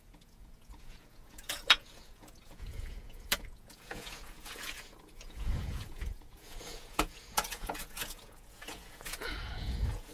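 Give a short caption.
Hand excavation of bottles from a privy pit.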